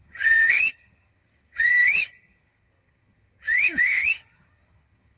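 Three loud whistle calls to call a dog, each held on one pitch and then rising at the end; the third is broken into two quick parts.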